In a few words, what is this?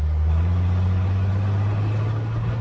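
car engine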